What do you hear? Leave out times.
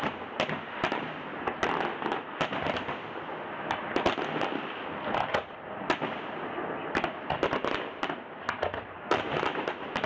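Fireworks display: many sharp bangs from bursting shells, coming thick and fast over a continuous crackling din.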